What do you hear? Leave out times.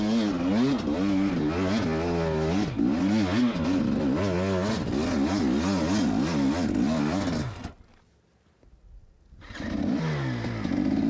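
KTM dirt bike engine revving hard under load, its pitch rising and falling again and again with the throttle.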